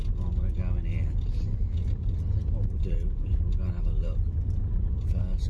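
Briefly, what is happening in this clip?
Steady low rumble of a car driving along a rutted dirt track, heard from inside the cabin.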